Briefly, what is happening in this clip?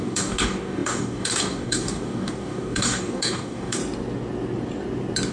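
A metal spoon clinking against a small bowl as food is scooped from it.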